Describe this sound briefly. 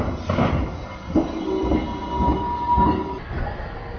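Four-wheeled 1913 Be 2/2 vintage tram passing close.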